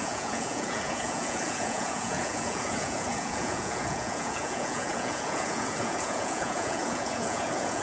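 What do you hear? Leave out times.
Heavy rain pouring steadily, with water running off the roof edge in streams and splattering below.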